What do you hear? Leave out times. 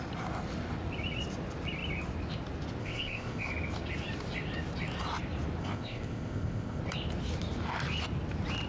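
Small birds chirping again and again in the background, mixed with a few sharp clicks and knocks as the plastic radio case and its strapped-on lantern battery are turned over in gloved hands.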